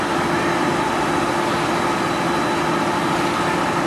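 Police patrol car running at idle: a steady, even hum that holds without change.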